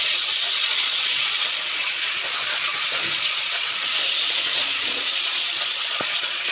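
Whole tere fish frying in hot mustard oil in an aluminium kadai: a steady, high sizzling hiss with occasional small pops.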